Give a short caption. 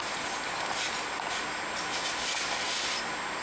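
Leopard gecko feeding from a ceramic dish of mealworms.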